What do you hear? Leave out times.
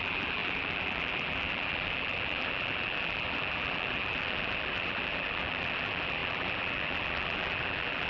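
Loud, steady rushing of a mountain stream pouring over rocks as white water and small cascades.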